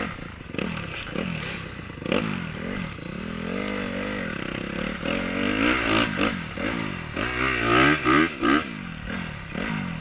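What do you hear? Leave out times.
Dirt bike engines revving, the pitch climbing and dropping again and again with throttle blips.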